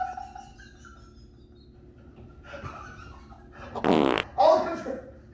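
A loud, buzzy fart sound about three and a half seconds in, lasting about half a second, followed by a brief laugh.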